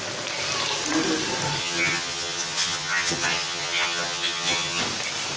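Egg-and-breadcrumb-coated snacks deep-frying in hot oil in a pan: a steady sizzle with many small scattered crackles and pops, and a metal spoon moving through the oil to turn them.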